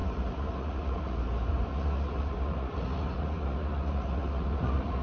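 Electric train standing at a station, heard from inside the driver's cab: a steady low hum from its onboard equipment, with a faint steady whine above it.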